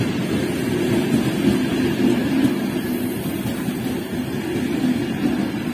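České dráhy passenger coaches rolling past close by: a steady rumble of wheels on the rails that slowly gets quieter.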